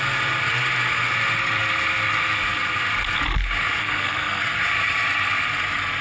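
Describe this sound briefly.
1995 Ski-Doo Grand Touring snowmobile's two-stroke engine running along the trail, its pitch falling as the sled slows.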